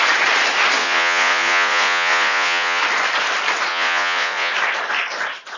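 Audience applauding steadily, fading out about five and a half seconds in.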